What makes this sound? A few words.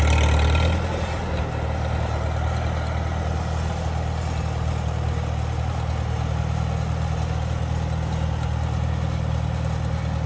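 tractor engine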